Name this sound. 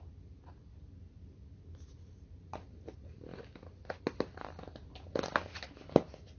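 dog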